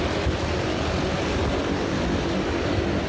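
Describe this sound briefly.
Heavy wind rumble on the microphone of a motor scooter riding at about 50 km/h, mixed with road noise.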